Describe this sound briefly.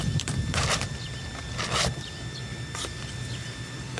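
Metal spoon clinking and scraping against a metal camping pot while thick tomato curry is stirred.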